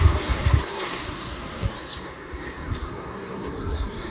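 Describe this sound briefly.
A dog crashing through grass and splashing into a river.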